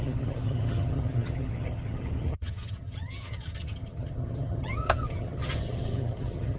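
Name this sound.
cat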